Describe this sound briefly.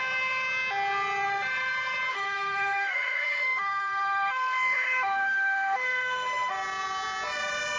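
Two-tone sirens (German Martinhorn) on fire engines driving past on an emergency run. Two or more sirens sound at once, out of step, each stepping back and forth between a high and a low note.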